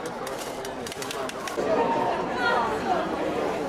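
Rapid, short scrapes and taps of a stick against the inside of a metal carapigna canister as the lemon sorbet is worked, over the first couple of seconds, then voices of onlookers.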